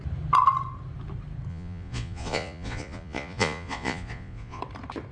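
Light clicks and knocks of plastic kitchenware being handled on a plastic cutting board, including a small white mini chopper, with a short squeak about half a second in. The clicks come quickly and unevenly in the second half.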